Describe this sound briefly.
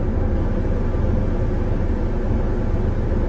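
Running sound recorded aboard a 313 series electric train moving along the line.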